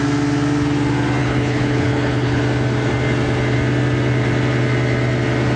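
Motorboat engine running steadily at an even speed, with a steady rush of wind and water, heard through a camera microphone covered by a fur windscreen.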